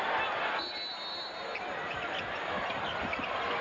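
Arena crowd noise at a college basketball game, with a basketball bouncing on the hardwood court and short low thuds through the rest. The crowd's din drops sharply about a second in.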